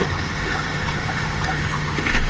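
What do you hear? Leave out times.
Toilet flushing.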